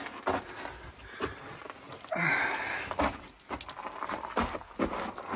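Footsteps crunching and scuffing on loose rock and rubble in a mine tunnel, irregular steps with heavy breathing. About two seconds in, a short vocal sound.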